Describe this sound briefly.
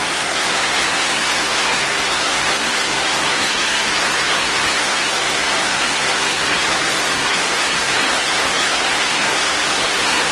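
Heavy rain falling steadily, a dense even hiss.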